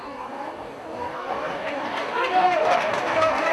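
Untranscribed shouting voices of players and spectators at an open-air football match, growing louder in the last two seconds with a scatter of sharp clicks.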